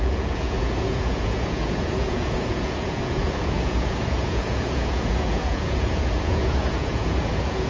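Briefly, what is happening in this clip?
Steady rush of water from a FlowRider surf simulator, its pumps sending a thin sheet of water racing up the ride surface.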